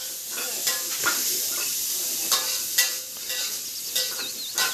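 Food sizzling in a wok over a wood fire, with a metal spatula stirring and scraping the pan in several short strokes.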